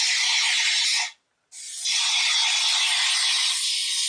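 Pressurized pump-action toy water blaster shooting a jet of water into a paper cup, in two squirts. The first stops a little over a second in, and the second, longer one starts moments later and keeps going.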